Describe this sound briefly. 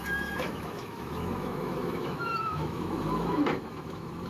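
JCB backhoe loader's diesel engine running and working under load while its front bucket dumps gravel into a tipper truck, with repeated sharp knocks and clatter of stones and bucket metal.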